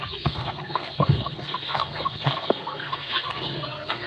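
Chickens clucking and chirping in quick, overlapping calls, with the rustle of a hand mixing dry feed in a plastic basin.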